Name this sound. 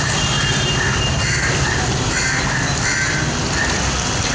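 flowing water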